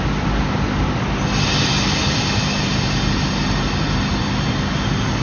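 NSW TrainLink V set double-deck electric intercity train pulling away from the platform: a steady low hum, joined about a second in by a hiss that carries on as the train moves off.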